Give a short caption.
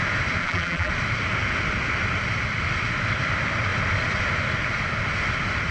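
Steady rush of airflow buffeting the camera microphone in paraglider flight, with a low rumble underneath.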